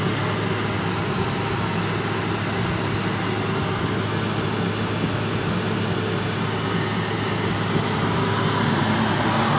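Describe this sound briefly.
Biomass-fired steam plant running, with a steady hiss of steam and a low hum.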